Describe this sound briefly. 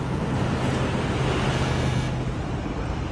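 A pickup truck driving up the street.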